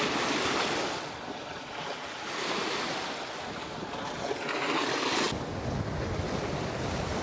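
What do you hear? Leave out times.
Wind-driven waves washing and breaking against a sloping concrete reservoir bank, with wind rumbling on the microphone.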